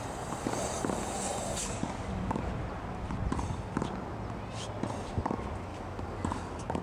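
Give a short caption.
Tennis ball rally against a hard practice wall: sharp knocks of the racket striking the ball.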